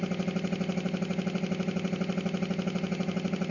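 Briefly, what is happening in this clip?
Belt-driven reciprocating air compressor running steadily under load, pumping up its tank as the pressure climbs toward the pressure switch's cut-out.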